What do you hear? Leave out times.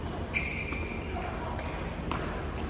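Badminton rally: sharp racket strikes on the shuttlecock, three of them with a high ringing ping.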